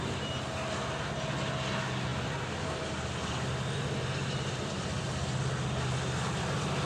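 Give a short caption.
Freight train of tank cars rolling past at close range.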